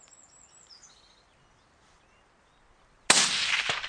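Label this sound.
rifle shot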